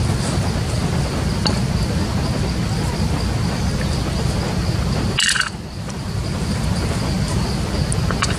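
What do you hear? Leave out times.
Steady high chirring of forest insects.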